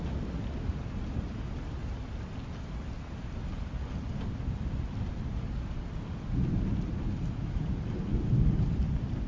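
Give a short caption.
Steady rain falling, with low thunder rumbles rolling in and out.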